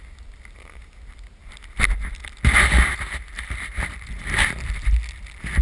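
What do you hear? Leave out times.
Powder snow hitting and scraping a camera's housing: a low rumble and hiss.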